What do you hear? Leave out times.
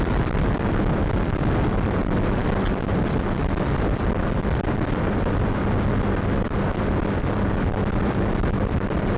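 Steady rushing wind noise on the microphone of a moving 2010 Triumph Bonneville T100 motorcycle.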